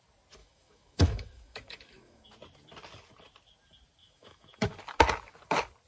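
Thuds and knocks of gear being handled and moved about on a fishing boat's deck: one heavy thump about a second in, soft rustling, then a quick run of four or five knocks near the end.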